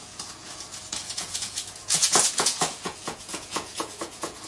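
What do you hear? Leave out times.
Large kitchen knife cutting through a baked crumble-topped cake, with the crunch of the crisp crumble and repeated knocks and scrapes of the blade on the wooden cutting board. The cutting comes in two louder stretches with a quieter spell between them.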